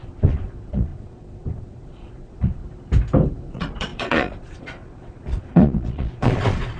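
Scattered knocks, clicks and clatter of objects being handled and set down, with one sharper, louder knock about five and a half seconds in, over a faint steady hum.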